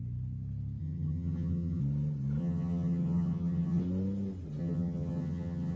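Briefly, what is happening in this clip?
Rock-crawling Jeep's engine revving in long rises and falls as it climbs over rock ledges.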